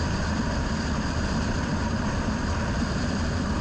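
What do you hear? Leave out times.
Racing riverboat's outboard motor running steadily at speed, a constant engine drone under a dense rushing noise, heard from a helmet-mounted microphone.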